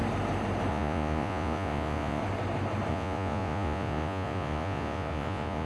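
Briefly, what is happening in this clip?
Diesel train noise as a GWR InterCity 125 (HST) pulls past and away. Its coaches rumble by.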